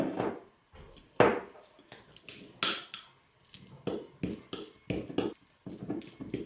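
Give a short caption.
Metal fork mashing baked squash in a small ceramic bowl, the tines scraping and tapping against the bowl in irregular strokes.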